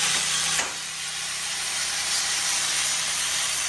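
Angle grinder with a sanding disc running against the inner barrel of an aluminium alloy wheel, sanding down the welded repair. A steady high whine over a hiss, easing slightly about a second in.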